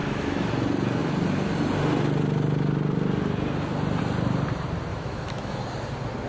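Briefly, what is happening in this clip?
Street traffic.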